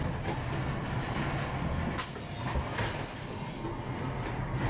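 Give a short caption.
Ghost train ride car rolling along its track, its wheels rumbling and clattering steadily. There are a few sharp knocks and brief high squeals.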